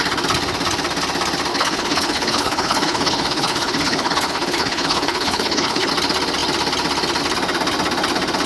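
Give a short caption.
Small engine of a homemade mini tractor running steadily with a rapid knocking beat as it drives along.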